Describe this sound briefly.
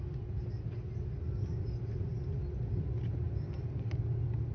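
Airliner cabin noise while the plane rolls on the ground: a steady low rumble of the engines and wheels with a steady hum over it and a few faint clicks.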